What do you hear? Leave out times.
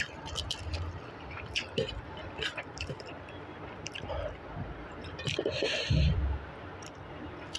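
Eating by hand: chewing and mouth smacks with scattered sharp clicks as fingers mix rice and chutney on a steel plate.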